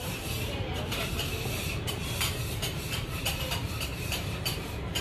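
Busy eatery ambience: a steady din of kitchen and dining noise with frequent sharp clinks of utensils.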